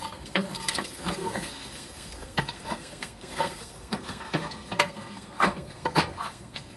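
Irregular light knocks, clanks and scrapes of gloved hands handling a galvanized steel can, about a dozen short impacts at uneven intervals.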